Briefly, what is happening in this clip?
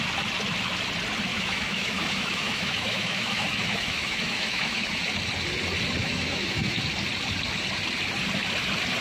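Station fountain's water spilling in many thin streams down a stone wall and splashing into its basin: a steady rushing patter.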